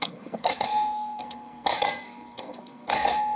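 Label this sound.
gunshot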